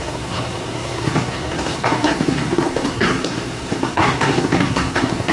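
Typing on a MacBook laptop keyboard: a run of quick, uneven key clicks starting about a second in, with a few louder clacks among them.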